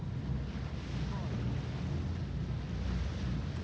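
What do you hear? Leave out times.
Wind buffeting the microphone over the steady low rumble of a boat's engine and water wash at sea.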